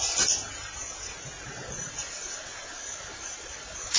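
Playing cards handled on a playmat: a couple of short card taps about half a second in, then quiet room noise.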